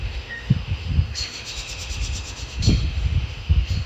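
Birds calling and singing together, with a fast trill of rapidly repeated high notes starting about one and a half seconds in and lasting over a second. Irregular low rumbles sit underneath.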